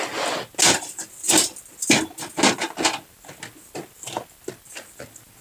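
Plastic and silicone fidget toys being handled and knocked together while the next one is picked out: a brief rustle, then a run of irregular knocks and clicks, the loudest about half a second in, thinning out and stopping near the end.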